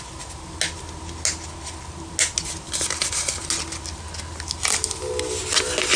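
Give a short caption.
Paper sticker sheet being handled and alphabet letter stickers being peeled off their backing: scattered small clicks, crinkles and rustles of paper, heard over a faint steady hum. The letters stick stubbornly and are hard to lift without tearing.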